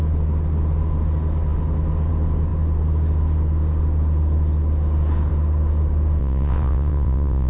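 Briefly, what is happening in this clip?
Car driving, heard from inside the cabin.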